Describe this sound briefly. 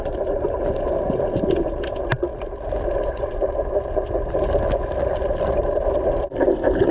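Boat engine heard underwater: a steady drone, with scattered short clicks.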